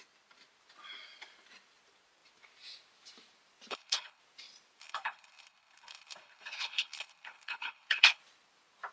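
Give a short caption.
Scattered light clicks, taps and scraping of wooden pieces and a pencil being handled on a workbench, irregular.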